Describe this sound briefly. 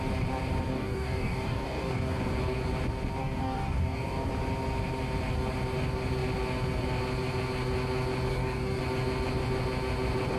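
Motor and propeller of an RC FPV airplane in flight, heard from its onboard camera with wind rushing past. The engine note is steady.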